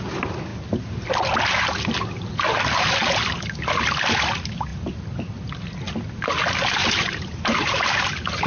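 Live eels writhing in a plastic bucket with a little water, splashing and sloshing in several short, irregular bursts.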